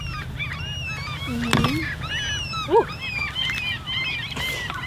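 One sharp axe strike about 1.5 seconds in, splitting a firewood log. Many birds are calling throughout, with short overlapping chirps and honks.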